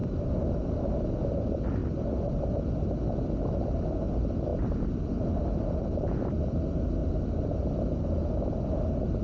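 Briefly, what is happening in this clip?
Steady wind rumble on the camera microphone and water rushing past a Hobie Tiger F18 catamaran under sail, with a few faint brief taps.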